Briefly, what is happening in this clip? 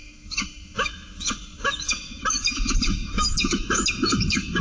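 Peregrine falcon calling.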